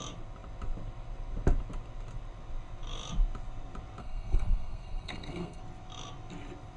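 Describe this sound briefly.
Homemade electromagnetic resonance motor running on pulses from a pulse width modulator.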